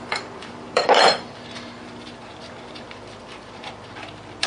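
Metal clinks of a wrench and fittings being worked on a bare Cummins diesel engine block, with a louder metallic clatter about a second in and a sharp click near the end.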